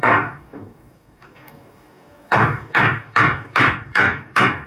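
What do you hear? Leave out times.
Hammer driving a nail through a wooden batten into a wooden shoring prop.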